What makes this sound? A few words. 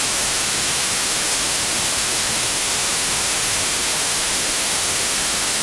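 TV static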